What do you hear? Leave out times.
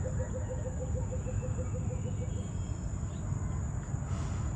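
Dusk ambience of insects and birds: a steady, high-pitched insect drone such as crickets.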